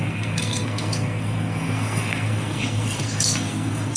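A steady low hum, with quiet handling of a plastic water bottle and a steel tumbler on a table and one sharp click near the end.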